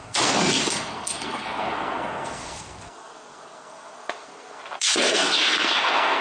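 Two rifle shots about five seconds apart from a Springfield M1A SOCOM in 7.62 NATO, each a sharp report that echoes away over a second or more. Light metallic pings follow just after the first shot.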